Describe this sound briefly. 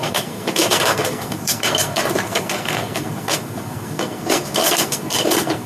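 Irregular plastic clicks and rattles of a toy Nerf blaster being handled and worked, with a few sharper clicks scattered through.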